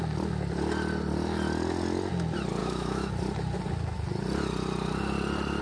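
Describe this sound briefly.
Modified motorbike engine running under way, its pitch dipping and climbing again a few times as the throttle is eased and reopened.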